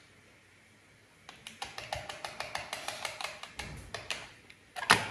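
Hand-powered pull-cord food chopper in use: rapid clicking and a whirr of the spinning blades for about three seconds as it chops onion and herbs, then a single sharp plastic clack near the end.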